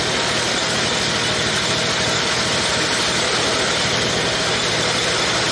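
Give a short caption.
Honda GC160 single-cylinder four-stroke engine running steadily on its first start after being swapped into a garden tractor, shaking hard on mounts that need more welding.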